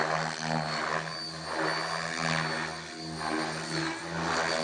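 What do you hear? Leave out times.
Radio-controlled helicopter flying aerobatics. The rotor and drive sound keeps swelling and sinking in pitch with the manoeuvres, under a steady high whine.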